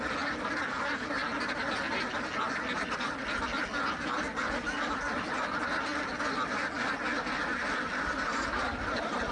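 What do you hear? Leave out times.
A large flock of domestic ducks quacking continuously, many calls overlapping into a steady chatter.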